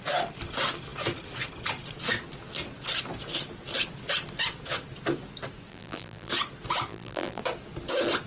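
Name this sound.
stamp cleaning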